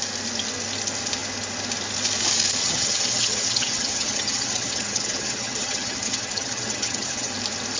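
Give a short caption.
Diced onion sizzling in hot oil in a non-stick wok.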